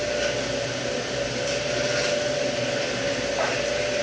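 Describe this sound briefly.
Steady machine hum with a constant tone running throughout, with a few faint, sharp clicks and scrapes as a boning knife works along a rack of beef ribs.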